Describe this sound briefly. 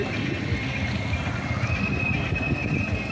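Busy outdoor street sound: voices and vehicle noise with many irregular low knocks.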